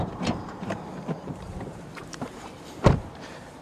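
A sharp click as the bonnet release inside a BYD Seal U is pulled, a few light knocks, then a car door shut with a heavy thump about three seconds in.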